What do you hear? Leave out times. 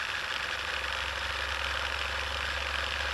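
Film projector running: a steady mechanical clatter and whir over a low hum.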